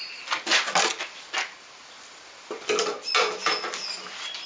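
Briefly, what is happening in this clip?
Metallic clicks and clunks as a lathe faceplate, with a connecting rod clamped to it, is handled and turned by hand. They come in three small clusters.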